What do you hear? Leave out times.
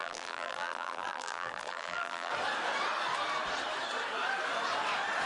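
Studio audience laughing, many voices overlapping in a steady, continuous wash of laughter.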